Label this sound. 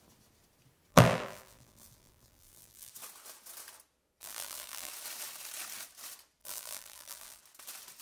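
cake pan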